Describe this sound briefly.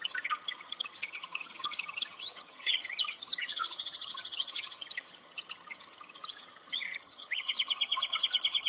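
Common nightingale singing: long, dense, high rattling trills alternate with short bursts of rapidly repeated notes. A steady high-pitched tone runs underneath.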